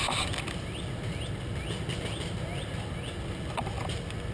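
Two sharp clicks about three and a half seconds apart, the second the louder, with a bird chirping a run of short rising notes between them.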